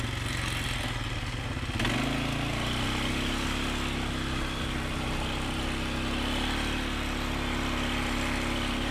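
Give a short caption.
Polaris ATV engine running under throttle on a dirt trail. Its note climbs and holds.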